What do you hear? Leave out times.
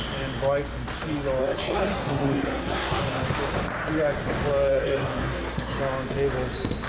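Table tennis balls being struck and bouncing off paddles and tables, a run of short, high, hollow clicks from rallies on several tables, with people talking in the background.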